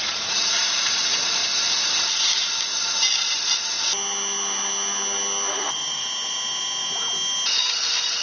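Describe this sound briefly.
Electric saw with a narrow blade cutting wood.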